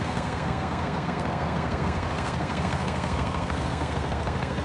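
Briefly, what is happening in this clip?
Steady low engine hum, running evenly under a hiss of background noise.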